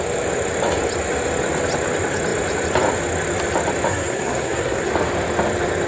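ET22 electric freight locomotive hauling a train of wagons and approaching from a distance, a steady hum with a couple of sharp clicks.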